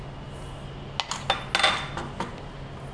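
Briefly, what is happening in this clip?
Wire whisk clinking and scraping against a stainless steel bowl, mixing a thick yogurt marinade.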